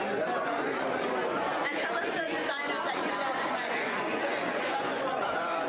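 Speech: a man talking close to the microphone over the chatter of many voices in a busy room.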